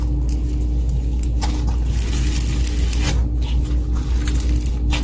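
Snow fizz slime being stretched and pulled apart by hand, giving a dense run of fine crackling and tearing as it rips. A low steady hum runs underneath.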